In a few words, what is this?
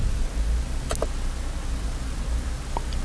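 computer mouse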